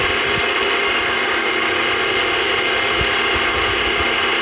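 Small grinding wheel on a spindle running steadily with a steady whine, while a small water-jet-cut metal button is held against its edge to grind off the cutting tabs.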